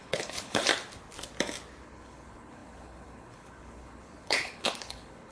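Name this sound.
high heels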